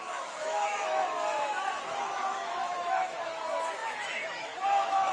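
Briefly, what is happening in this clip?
Football crowd: many voices talking and shouting at once.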